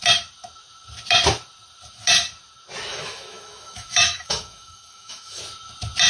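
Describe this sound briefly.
Chef's knife chopping cucumber on a granite cutting board.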